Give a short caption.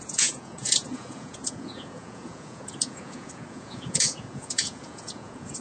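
Hands working a bundle of copper magnet wire into the slots of an electric motor stator during rewinding: irregular crisp clicks and scrapes of wire against the stator, in two clusters with a quieter stretch between.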